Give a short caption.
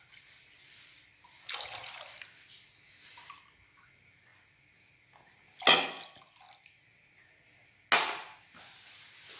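Milk and thick fresh cream being poured and squeezed from small pots and cartons into a glass bowl, dripping and plopping, with a few sharp knocks.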